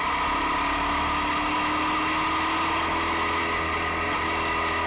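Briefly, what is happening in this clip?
Motorcycle engine running under way.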